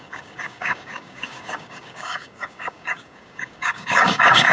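Quick scratching strokes of a pen rubbing out a drawing on a graphics tablet, faint and scattered at first, then louder and denser near the end.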